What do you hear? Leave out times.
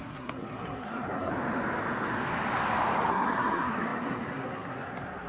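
A passing vehicle.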